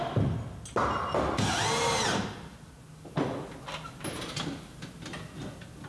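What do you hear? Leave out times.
Prefabricated wooden soffit blocking being fastened overhead.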